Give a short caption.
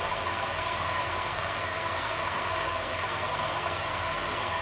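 Steady hum and hiss of running aquarium equipment, with air bubbling up through the water.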